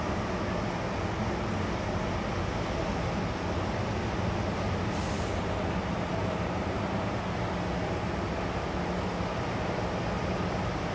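MTR M-Train electric multiple unit running at steady speed, heard from inside the carriage: an even rumble of wheels on rail over a low steady drone. A brief high hiss comes about five and a half seconds in.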